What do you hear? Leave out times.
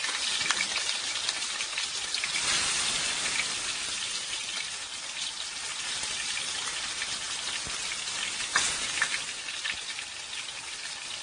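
A whole pompano frying in hot cooking oil, a steady sizzle that starts loud the moment the fish goes into the pan and keeps going, with occasional sharp pops of spitting oil.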